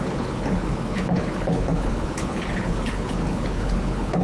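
A handful of separate small metallic clicks and taps as a replacement lock cylinder and its key are handled and fitted at a T-handle vending machine lock, the sharpest about a second in and near the end.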